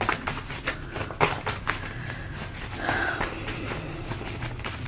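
A tarot deck being shuffled by hand: a run of irregular soft card flicks and rustles.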